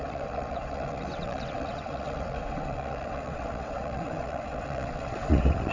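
Steady outdoor background noise, with a short rising high chirp near the start and again near the end, and a brief low thump just before the second chirp.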